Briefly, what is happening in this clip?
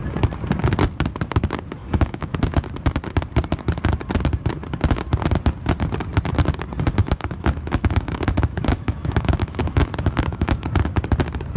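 Aerial fireworks display.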